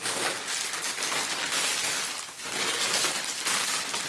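Loud, continuous crinkling and rustling of a shopping bag and snack bags being handled as groceries are pulled out, easing off briefly about halfway through.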